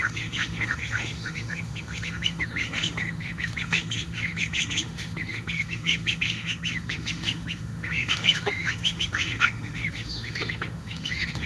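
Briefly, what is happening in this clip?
A flock of Indian Runner ducklings peeping constantly, many short high calls overlapping.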